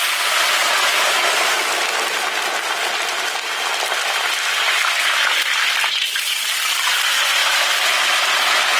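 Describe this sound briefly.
Pork belly deep-frying on high heat in a wok of oil: a loud, steady crackling sizzle. Water sprinkled onto the hot oil makes it foam up and spit, which helps the skin crisp.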